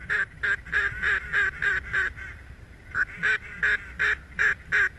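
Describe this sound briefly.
Mallard-style duck quacking in strings of evenly spaced quacks: a string of about eight, another of about seven, a single quack.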